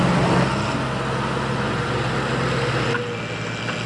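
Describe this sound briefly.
International farm tractor engines running hard under load while pulling a weight transfer sled: one engine hums steadily.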